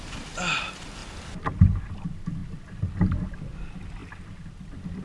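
Water sloshing and knocking against a plastic kayak hull, heard as low, muffled thumps, the loudest about one and a half seconds in and another about two and a half seconds in.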